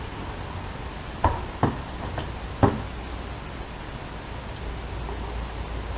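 A few light clicks and taps of hand tools at a workbench: three sharp ones around one and a half to two and a half seconds in and a faint one later, over a faint low hum.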